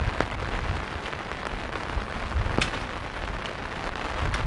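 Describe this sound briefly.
Steady rain falling on a tent and rain jacket, with a few sharp clicks and taps.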